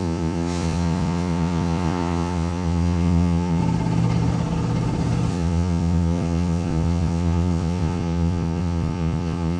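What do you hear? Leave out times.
On-board running sound of a Seibu 2000 series electric train: a steady low hum from the traction motors and gears, shifting slightly in pitch.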